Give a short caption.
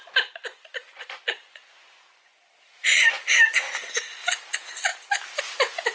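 A woman laughing hard in quick repeated bursts.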